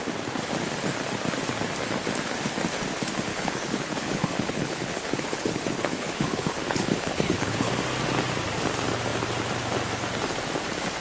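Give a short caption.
Steady rain falling on an umbrella held overhead and on a wet, puddled road, with the close tick of drops hitting the umbrella.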